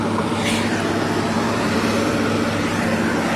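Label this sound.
excavator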